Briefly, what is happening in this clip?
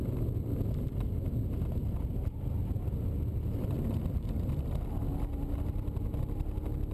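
BMW E36 320i's 2.0-litre straight-six heard from inside the cabin at track pace, its revs climbing and dropping again and again through gear changes and corners, over a heavy low rumble of road and wind noise.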